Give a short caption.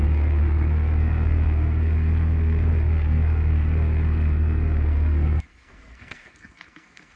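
Auto-rickshaw engine running loud and steady, heard from inside the cab while it drives.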